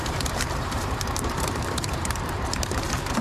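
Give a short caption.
Fishing boat running at sea: a steady, loud low rumble with a constant crackling hiss over it.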